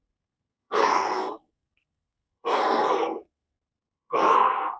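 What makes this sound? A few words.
breathing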